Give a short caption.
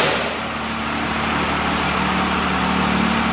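Dodge Ram 2500's Cummins inline-six diesel running at low revs as the truck creeps onto an alignment rack, its pitch shifting slightly with throttle.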